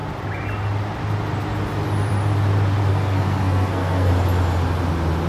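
Low engine drone of a passing motor vehicle, steadily building in loudness, with a few faint, short high bird calls over it.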